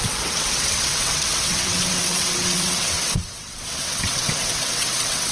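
Steady rain falling on wet pavement and surfaces, a constant even patter. A single sharp thump about three and a half seconds in is the loudest moment.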